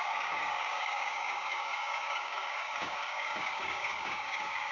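Sound decoder in a Heljan OO-gauge Class 33 model locomotive playing the diesel engine at tick over (idle) through the model's small speaker. It sounds thin and steady, with no bass, and a few faint clicks come in from about two and a half seconds in.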